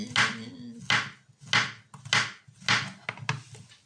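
Kitchen knife slicing a peeled banana on a cutting board: about seven sharp taps of the blade hitting the board, roughly one every half second, stopping near the end.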